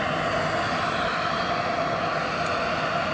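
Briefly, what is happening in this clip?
Handheld gas torch burning with a steady, loud rush of flame.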